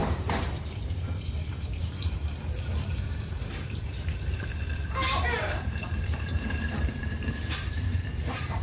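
Water pouring in a steady stream into a plastic bottle, splashing and filling inside its narrow neck.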